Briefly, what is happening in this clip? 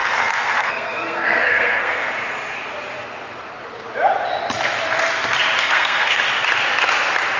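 Basketball game sound in a gym hall: a basketball bouncing on the hardwood court with players' and spectators' voices shouting, echoing in the large room.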